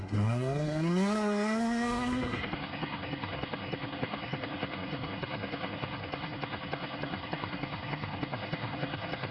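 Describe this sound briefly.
BMW 325 rally car accelerating hard on gravel, its engine pitch rising through the revs.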